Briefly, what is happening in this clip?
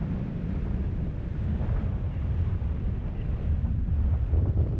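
Airflow over the camera microphone of a paraglider in flight: a steady, deep, buffeting wind rumble.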